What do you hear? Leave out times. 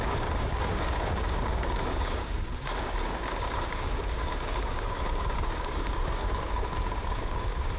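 Wind rushing over the camera's microphone with the steady scrape of skis gliding over groomed snow on a downhill run, a heavy low rumble underneath.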